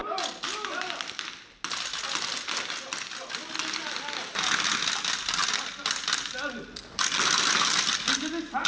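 Bursts of rapid rifle fire, many sharp cracks close together, with muffled shouting in the gaps.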